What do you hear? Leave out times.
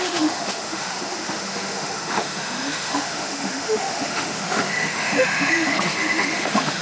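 Outdoor ambience: a steady hiss with faint, indistinct voices and scattered small clicks.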